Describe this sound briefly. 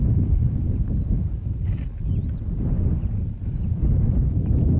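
Wind buffeting the microphone in gusts, a low rumble, with footsteps on dry tilled soil.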